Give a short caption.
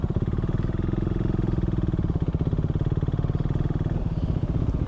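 KTM 390 Duke's single-cylinder engine running steadily on the move, a dense, even pulsing.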